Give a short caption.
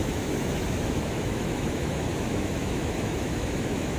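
River water rushing steadily over a concrete weir, a constant even roar of spilling water.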